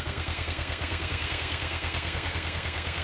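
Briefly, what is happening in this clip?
Kawasaki GPZ500S parallel-twin motorcycle engine idling steadily.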